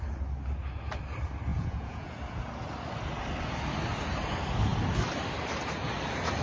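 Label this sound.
road traffic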